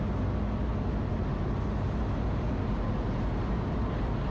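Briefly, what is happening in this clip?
Diesel locomotive engine idling, a loud, steady, unchanging run with no revving.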